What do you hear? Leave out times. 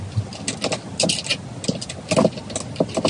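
Irregular light clicks, taps and rattles of plastic and metal parts as a ring light is handled and fitted onto a tripod head.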